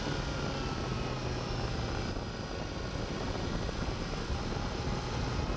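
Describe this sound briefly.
Yamaha FZ6 sportbike's inline-four engine running at road speed, its note drifting up and down a little, under heavy wind noise on the bike-mounted camera.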